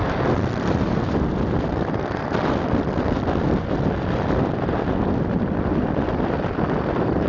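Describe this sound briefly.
Steady, loud rush of wind buffeting the microphone of a Mobius action camera mounted on a moving bicycle.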